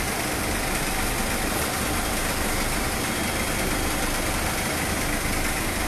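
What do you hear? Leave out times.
A vehicle engine idling steadily close by, with voices in the background.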